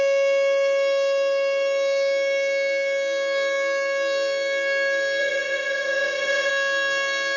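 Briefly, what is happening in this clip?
Federal Sign & Signal Thunderbolt 1000 siren sounding its alert signal, one steady tone.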